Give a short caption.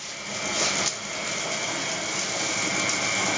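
Pearl-separating spin machine running.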